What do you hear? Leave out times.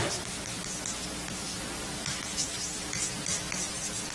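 Chalk writing on a chalkboard: faint, irregular sharp taps and short scrapes as a few characters are written by hand.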